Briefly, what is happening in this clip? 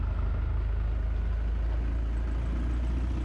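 Tourist boat's engine running steadily under way.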